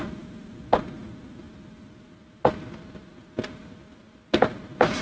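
Hard tip of an iPens X1 capacitive stylus clicking on an iPad's glass screen as strokes are put down. The taps are sharp and irregularly spaced, and several come close together near the end.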